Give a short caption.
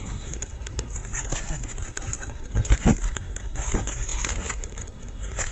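Leaves and twigs rustling and crackling close by as something moves through the brush, irregular throughout.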